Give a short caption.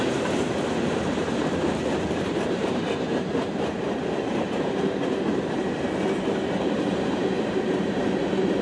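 Freight cars of a CN manifest train (tank cars, gondolas, covered hoppers) rolling past, with steel wheels clattering steadily on the rails over a constant rumble.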